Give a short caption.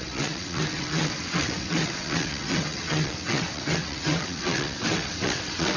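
Steam locomotive working along the track.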